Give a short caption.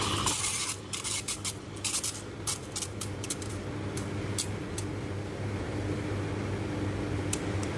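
Espresso machine steam wand steaming milk in a steel pitcher.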